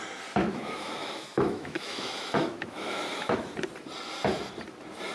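Footsteps climbing wooden stairs, one step landing about every second.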